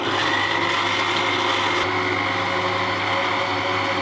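Electric countertop blender running at full speed, blending yogurt and milk with ice cubes into lassi: a loud, steady whirr. Near the end there is a click as it begins to wind down.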